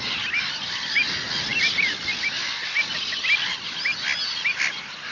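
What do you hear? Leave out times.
A colony of seabirds calling together: a dense, continuous stream of short, repeated calls.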